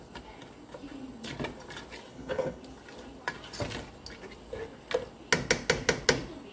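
A spatula stirring diced onion and mixed vegetables in a pot, with scattered clicks of the utensil on the pot and a quick run of about five knocks near the end.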